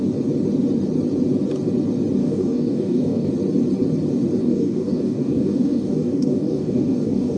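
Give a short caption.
Steady low rumbling background noise, even throughout.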